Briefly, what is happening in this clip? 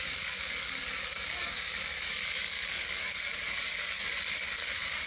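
Green leafy vegetables (saag) sizzling steadily as they fry in oil in a metal pot over a wood fire, cooked to the point of being ready.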